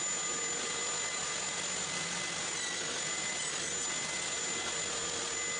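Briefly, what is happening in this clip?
Table saw running with a steady high whine, its pitch dipping briefly again and again as the single blade cuts the slots for a finger joint in a wooden board.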